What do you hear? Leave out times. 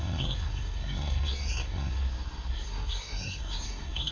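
A songbird singing: short rising whistled notes repeated in small groups with pauses.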